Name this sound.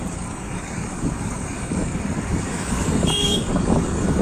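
motorbike ride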